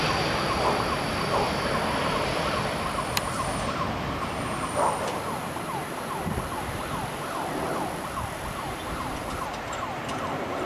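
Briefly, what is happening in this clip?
Twin-engine jet airliner on final approach, a steady engine rumble.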